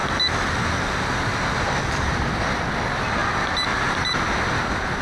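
Steady whir of the WLtoys V262 quadcopter's motors and propellers. Two pairs of short high beeps, one at the start and one about four seconds in, from the radio transmitter as trim is adjusted against the quad's back pull.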